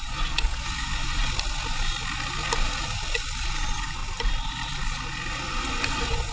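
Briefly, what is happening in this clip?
Ride noise from a camera on a motorcycle moving through rain: a steady rush of wind and wet-road hiss over a low rumble, with a few sharp ticks.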